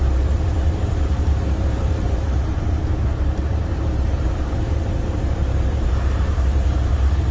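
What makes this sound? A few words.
truck engine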